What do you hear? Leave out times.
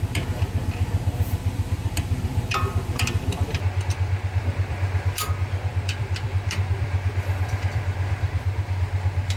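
A steady engine idling with a fast, even pulse, with scattered sharp metallic clicks of hand tools against engine parts.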